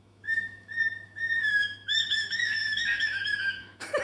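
A cockatiel whistling: three short notes, then one longer wavering whistle.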